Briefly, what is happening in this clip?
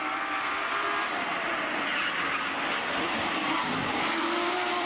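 Hill-climb race car engines revving up and down through corners.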